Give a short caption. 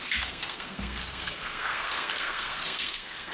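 Water from a handheld shower head spraying onto a Labrador's wet coat and the tiled floor.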